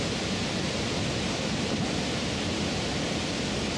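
Steady, even outdoor noise, a constant hiss with no distinct knocks or splashes standing out.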